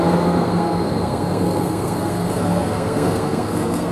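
Amtrak bilevel passenger cars rolling past close by: a steady rumble of wheels on rail with a low hum underneath.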